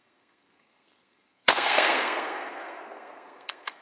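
A single rifle shot, sharp and loud, echoing through the woods and dying away over about two seconds. A few short sharp clicks follow near the end.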